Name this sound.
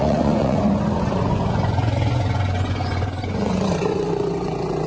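animal call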